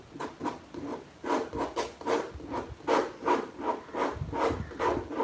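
Small metal palette knife scraping and spreading thick acrylic paint across a stretched canvas in quick repeated strokes, about three a second.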